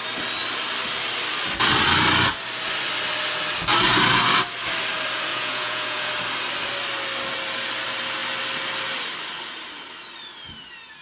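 Canister vacuum cleaner running with a steady high whine, with two brief louder rushes about one and a half and four seconds in. About nine seconds in it is switched off, and its whine falls in pitch and fades as the motor winds down.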